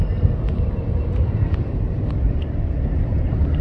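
Steady low outdoor rumble of background noise, without any distinct event standing out.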